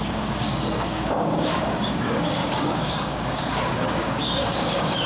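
Small birds chirping in short, repeated calls over quiet outdoor background noise, with one brief louder scuffing noise about a second in.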